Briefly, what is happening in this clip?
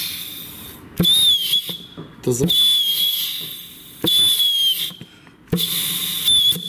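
Compressed air blown in short blasts into a clutch pack passage of a 09G six-speed automatic transmission, to air-check the pack. There are about seven blasts, each a hiss with a high whistling tone that begins with a sharp clack as the clutch piston applies the pack. The mechanic judges that this pack does not whistle, meaning its piston seals hold.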